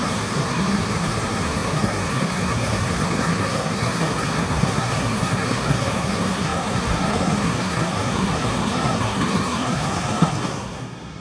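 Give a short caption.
Small forest waterfall rushing steadily as the stream spills over a series of sandstone steps.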